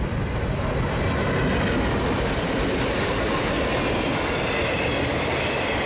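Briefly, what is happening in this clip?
Freight train passing close by, its boxcars rolling past with a steady clatter of wheels on the rails.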